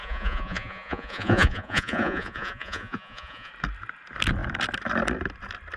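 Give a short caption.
Underwater audio from a GoPro in a waterproof case on a halibut spreader-bar jig.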